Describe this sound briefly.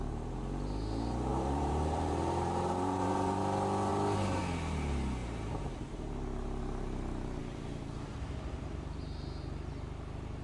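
Subaru Impreza WRX STI R205's turbocharged flat-four boxer engine heard at the exhaust: idling steadily.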